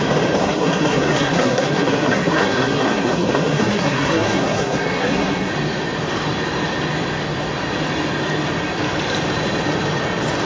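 Empty coal train's steel hopper cars rolling past at speed, the wheels clattering steadily over the rails.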